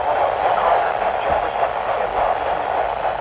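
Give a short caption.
Midland weather alert radio's small speaker playing a NOAA Weather Radio broadcast: a steady hiss of static with a muffled voice faintly under it.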